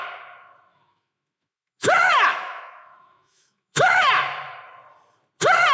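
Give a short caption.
A man's voice on a microphone giving four short, forceful breathy cries, each falling in pitch and ringing out in the hall's echo before the next.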